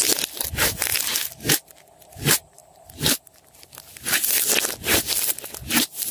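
Glossy slime being kneaded, stretched and pressed by hand, with sticky crackling and popping. Three single sharp pops come in the middle, then a denser run of crackles near the end.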